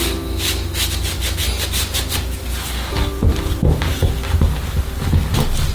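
A brush sweeps flour off folded laminated pastry dough in quick, repeated soft strokes. About two and a half seconds in, a wooden rolling pin is set on the dough and rolled, giving several dull knocks against the dough and counter.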